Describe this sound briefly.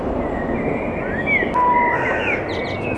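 Several small songbirds chirping and twittering, many short quick notes and glides, over a steady outdoor background hiss.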